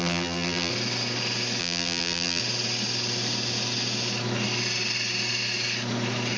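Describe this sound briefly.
Wood lathe running at speed, a steady motor hum, with a hand-held gouge cutting a small wooden spindle.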